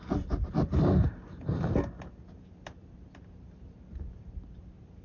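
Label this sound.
handling noise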